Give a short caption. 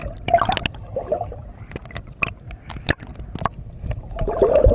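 Water moving around an underwater camera's housing.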